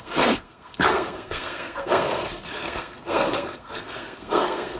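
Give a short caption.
A person walking briskly through woodland undergrowth.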